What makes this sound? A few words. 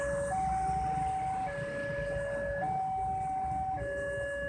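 level crossing alarm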